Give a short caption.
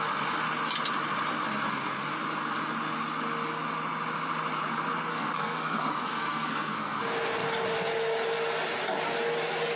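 Kobelco SK200 hydraulic excavator working: steady diesel engine hum under a steady whine, with scattered knocks and clatter from the bucket in rock and dirt.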